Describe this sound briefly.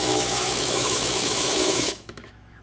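Cordless electric ratchet running, spinning off the 10 mm nuts that hold the air box.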